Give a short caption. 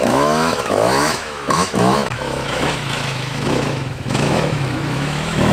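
Enduro dirt bike engines revving up and down, the pitch rising and falling in quick surges as the bikes are ridden through rough, muddy trail.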